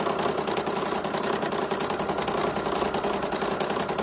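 Sewing machine running steadily during freehand (free-motion) stitching, the needle going up and down in a rapid, even rhythm.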